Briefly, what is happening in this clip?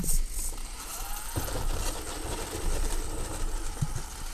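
FMS FCX24 micro RC crawler working over a rock course: its small electric motor and gears whir in stop-start bursts as the throttle is worked, with knocks and scrapes of tyres and chassis on rock. The long chassis is hanging up on its belly for lack of breakover clearance.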